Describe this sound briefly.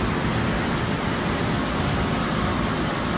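Automatic tunnel car wash running, a steady, even rushing noise of its water spray and equipment.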